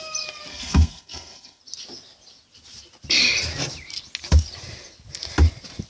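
Rabbit thumping its hind feet on the wooden hutch floor: three sharp, deep thuds, about a second in and twice near the end. A brief rustle of hay falls between them.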